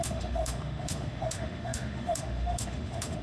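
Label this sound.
jump rope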